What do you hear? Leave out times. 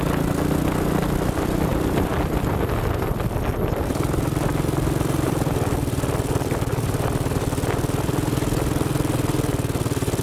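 ATV engine running close up as the quad rides along a dirt trail.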